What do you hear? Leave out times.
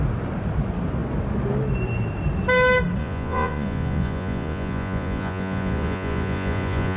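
Street traffic with car horns.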